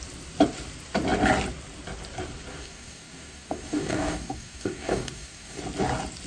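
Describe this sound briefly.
Small potatoes sizzling in a frying pan while they are stirred and tossed, with repeated short scraping strokes.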